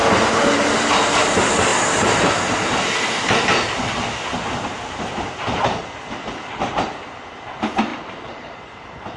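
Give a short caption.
Kintetsu 12410 series limited express electric train pulling out of the station.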